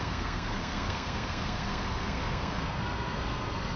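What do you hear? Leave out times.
Rain and car traffic on a city street: an even, unbroken wash of noise with a low rumble of engines and tyres underneath.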